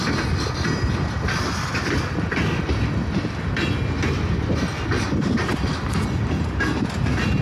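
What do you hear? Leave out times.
Freight train cars rolling past on the track: a steady low rumble of steel wheels with clickety-clack over the rail joints and many sharp metallic clicks and clanks.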